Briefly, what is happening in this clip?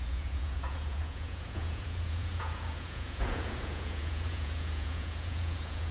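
Steady outdoor hiss with a low rumble, typical of wind buffeting the microphone.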